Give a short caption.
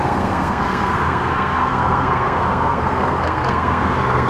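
Mercedes-Benz Actros lorry's diesel engine running steadily, heard from inside the cab, with a steady low hum and cars passing close by.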